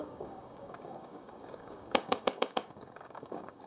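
An airsoft gun firing a quick string of about five sharp shots, evenly spaced, in just over half a second, a little past the middle.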